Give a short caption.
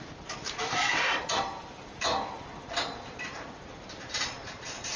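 Irregular rustling with light clicks and clinks, from handling around a wire pet cage.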